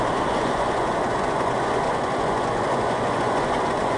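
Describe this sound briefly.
Steady running noise of a car heard from inside the cabin through a dashcam microphone, with a single sharp click late on.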